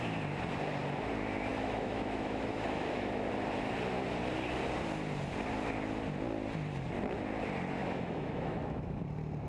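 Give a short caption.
2019 Husqvarna FC350 dirt bike's 350 cc single-cylinder four-stroke engine, being run in on its break-in ride, revving up and down as it is ridden along a dirt trail. Its pitch climbs and falls again and again with throttle and gear changes.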